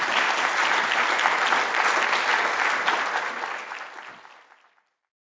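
Audience applauding, a steady dense clatter of clapping that fades away after about four seconds.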